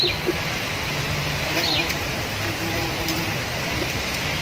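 A faint bird call, short and high and falling in pitch, heard twice about two seconds apart over a quiet background.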